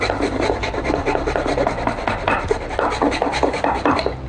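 Fresh ginger root being grated on a flat metal rasp grater: repeated quick scraping strokes of the root across the teeth.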